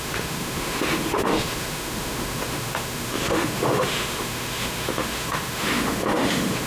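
Paper pages of a stapled rulebook being turned by hand: a series of brief, soft rustles and flicks.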